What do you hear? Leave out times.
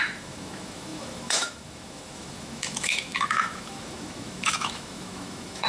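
A metal spoon and food knocking, clinking and scraping against a glass bowl while a chopped spinach, onion and herb filling is mixed.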